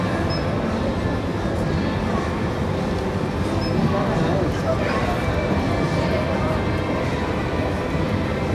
Palác Pardubice, Pardubice, Česko - Palác Pardubice
Recorded as part of the graduation work on sound perception.